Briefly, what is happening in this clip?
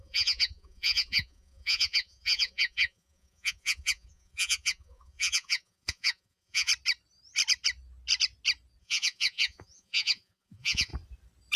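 Fledgling songbird chicks calling over and over with harsh, high begging squawks in short bursts.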